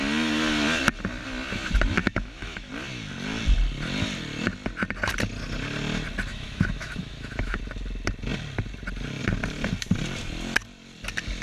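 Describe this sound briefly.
Dirt bike engine revving up and down as it is ridden hard on off-road ground, with wind noise on the helmet microphone.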